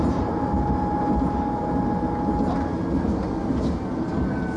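Steady running noise of a tram heard from inside as it travels along the track: a dense low rumble of wheels on rail, with a thin steady whine that fades out about four seconds in.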